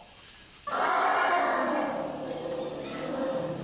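Bornean pygmy elephant calling: a loud call that starts suddenly about a second in and fades over about three seconds, followed by a low rumble near the end. Insects drone steadily behind it.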